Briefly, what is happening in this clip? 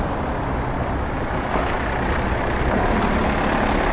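A Vauxhall Corsa hatchback drives slowly up and pulls to a stop, its engine running at low revs.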